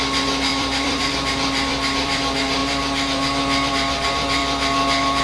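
Rapid fire breath (breath of fire): quick, forceful exhalations through the nose in a fast, even rhythm, over steady background tones.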